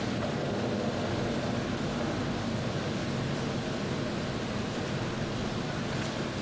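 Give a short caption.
Steady low rumble of city street noise.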